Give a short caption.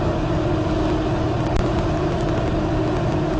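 Loud, steady rumbling noise with a constant hum, picked up by the nest-box webcam's microphone; it does not change at all, and no bird calls stand out.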